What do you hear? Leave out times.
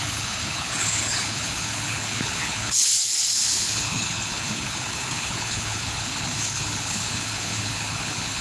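A bus's diesel engine idling steadily.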